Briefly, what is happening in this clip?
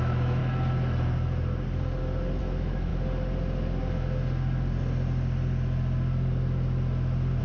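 John Deere skid steer loader's diesel engine running steadily as the machine works the barn floor, with small rises and falls in its note as it moves.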